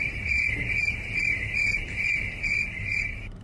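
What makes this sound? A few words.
cricket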